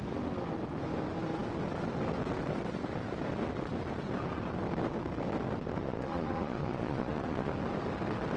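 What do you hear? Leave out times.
Honda Civic autocross car's engine working hard through a timed run, its pitch climbing under acceleration and dropping off between pulls, over steady road and wind noise.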